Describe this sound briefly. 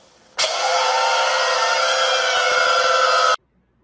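A loud, harsh burst of noise laced with many steady tones.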